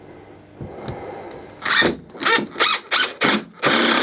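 DeWalt XR cordless impact driver driving a screw into a plastic wall plug in brick: the motor spins briefly, then the impact mechanism hammers in about five short bursts, followed by a longer burst of about half a second near the end.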